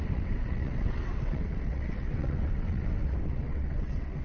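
Motorcycle running along at low speed with wind buffeting the microphone: a loud, steady low rumble.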